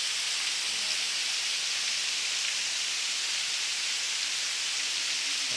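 Waterfall splashing into its plunge pool, a steady even hiss of falling water. The flow is light, more like a shower than a heavy fall.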